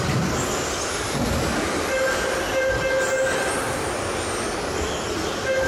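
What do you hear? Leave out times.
Radio-controlled electric trucks racing on an indoor carpet track: a steady whine of motors and tyres echoing around the hall.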